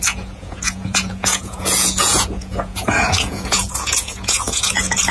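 Close-up mouth sounds of eating glass noodles and braised pork ribs: wet chewing clicks and smacks, with a short slurp of noodles about one and a half seconds in.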